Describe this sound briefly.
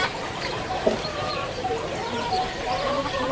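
Chickens clucking, with other birds calling.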